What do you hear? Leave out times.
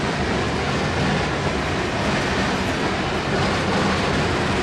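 BNSF freight train passing.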